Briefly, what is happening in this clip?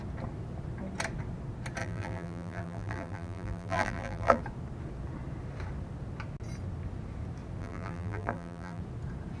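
Scattered light metallic clicks and clinks of drum brake shoes, return springs and hold-down hardware being fitted by hand onto the rear backing plate of a 1981 K5 Blazer.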